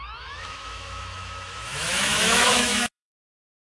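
DJI Mini 3 Pro's propeller motors spinning up from rest: a whine that rises in pitch, holds steady, then climbs higher and louder about two seconds in as the drone throttles up. The sound cuts off suddenly about three seconds in.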